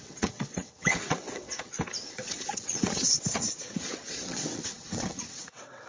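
Leashed dog whining in short rising yelps as it pulls along, over footsteps scuffing and crunching on loose rock and stones clattering.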